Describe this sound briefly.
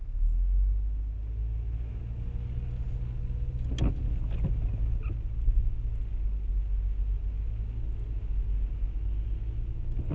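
Low rumble of a car's engine and tyres heard from inside the cabin, picked up by a windshield dashcam while driving on a wet road.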